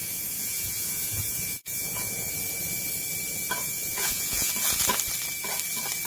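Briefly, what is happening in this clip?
A steady hiss with a thin high whistle.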